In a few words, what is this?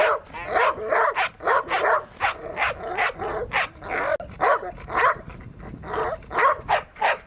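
dog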